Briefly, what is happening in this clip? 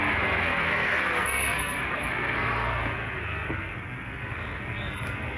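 Small motorbike engines passing close by in a narrow lane, over a steady din of street traffic.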